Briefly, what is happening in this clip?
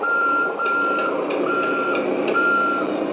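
Sound module of a 1:14 scale Volvo FMX 6x6 RC dump truck playing a simulated diesel truck engine running.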